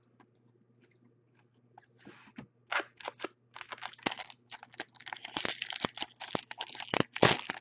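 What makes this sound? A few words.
foil wrapper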